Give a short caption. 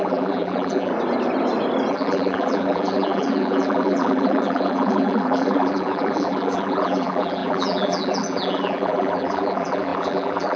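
Small birds chirping repeatedly over a steady wash of background noise.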